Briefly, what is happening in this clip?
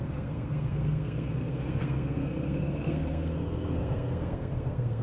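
Motorcycle engine running steadily under the rider, its pitch drifting gently up and down with the throttle in slow traffic, over a haze of road and traffic noise.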